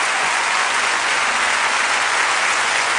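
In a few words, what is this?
audience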